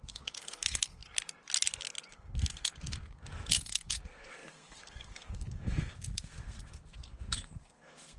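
Aluminium carabiners clicking and clinking against steel bolt hangers and each other as a climber clips and sorts gear at a two-bolt anchor, many sharp clicks in the first half. Dull low rumbles of handling come and go between them.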